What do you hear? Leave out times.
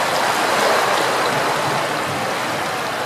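Sea water washing on the shore.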